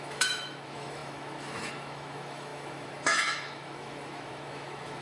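Steel rocket-stove parts clinking: the star-shaped steel pot support lifted off the stove's chimney with a sharp ringing clink, then set down with a louder metallic clatter a little over three seconds in.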